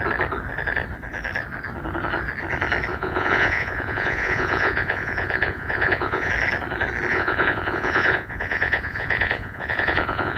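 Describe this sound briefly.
A chorus of frogs croaking.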